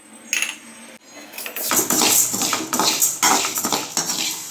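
Toor dal being roasted and stirred in a metal kadai with a metal spoon: the hard lentils rattle and click against the pan and the spoon scrapes its base. It is quiet at first, and the stirring starts about one and a half seconds in.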